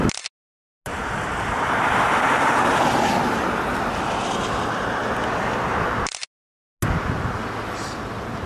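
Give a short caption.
Road traffic passing, the noise swelling and fading as vehicles go by, with abrupt breaks where the recording cuts.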